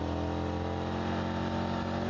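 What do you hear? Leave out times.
Ronin 47 motorcycle's Rotax 1125 cc V-twin, from the Buell 1125, pulling on the road with its pitch rising gradually.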